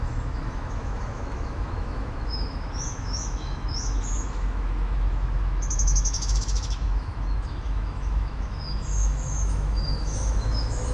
all the mornings of the ... - may 10 2013 fri
Maribor, Slovenia, 10 May, ~07:00